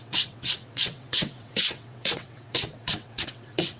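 About ten quick rubbing strokes, two to three a second, each a short swish with quiet gaps between.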